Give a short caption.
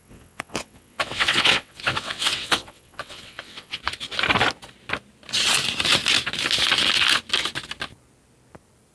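Glossy comic-book pages being handled and turned: a few light taps.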